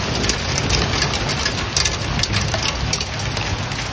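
Hail and rain falling on a patio and outdoor table: a steady rush of rain with many sharp ticks from hailstones striking, over a low rumble.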